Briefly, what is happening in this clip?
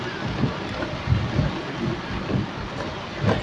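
Heavy rain on a moving car, heard from inside the cabin: a steady hiss of rain on the roof and windshield.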